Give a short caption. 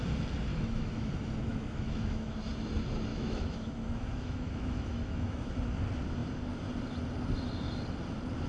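Jet ski engine running steadily at speed, its pitch holding even throughout, with wind buffeting the microphone.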